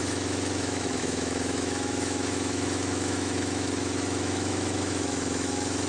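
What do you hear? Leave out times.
1961 Ford Anglia's four-cylinder engine running on petrol poured straight into the carburettor, at its first start after sitting about ten years. It runs steadily.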